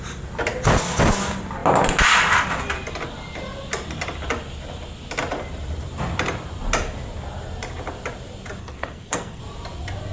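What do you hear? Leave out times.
Metal hand tools clinking and knocking against each other and against the motorcycle's rear drum-brake parts during reassembly: an irregular string of sharp clicks, with a few louder metallic clanks spread through.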